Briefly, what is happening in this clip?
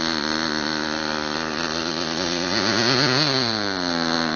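ENYA 19V two-stroke glow engine of a 1/8-scale RC buggy running hard as the car drives, its pitch rising and falling over and over with the throttle.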